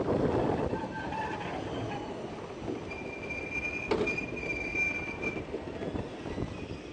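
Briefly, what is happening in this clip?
Vienna ULF low-floor tram rolling past on its rails and away, a rumbling pass-by that gradually fades.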